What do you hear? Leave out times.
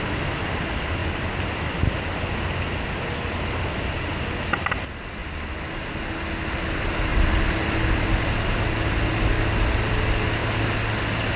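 Outdoor background noise.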